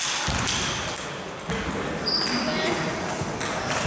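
Table tennis ball clicking off paddles and the table during a rally, with irregular short knocks.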